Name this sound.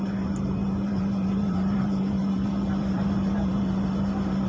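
ship engine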